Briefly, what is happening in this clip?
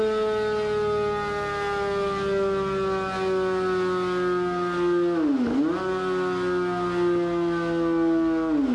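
2020 Yamaha R6's inline-four revving hard on a chassis dyno through a homemade, modified stock exhaust.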